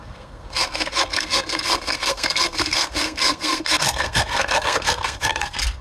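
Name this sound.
saw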